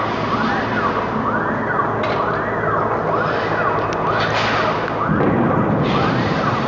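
A siren wailing, sweeping up and down about once a second, over street noise with a couple of sharp bangs.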